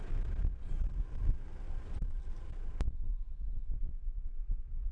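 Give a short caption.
Recovery truck's engine running during the tow, under heavy wind buffeting on the microphone.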